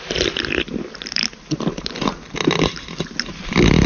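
A man drinking canned coffee: a string of soft, irregular gulps, swallows and mouth clicks.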